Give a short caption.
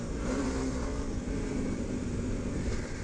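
Harley-Davidson Pan America's Revolution Max 1250 V-twin running under way on a gravel road, its pitch rising and falling as the throttle is opened and closed, over steady wind noise on the microphone.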